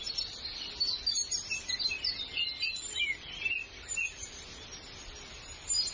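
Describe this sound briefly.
Forest birds chirping and calling together, many short overlapping chirps and trills.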